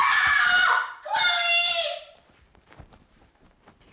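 A person screaming, high-pitched and loud, in two cries about a second each, the second starting a moment after the first ends.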